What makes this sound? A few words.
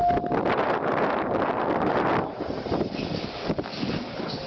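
wind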